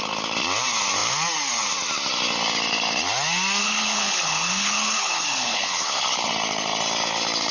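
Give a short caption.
Echo two-stroke chainsaw running and cutting into a tree trunk, the engine pitch wavering under load.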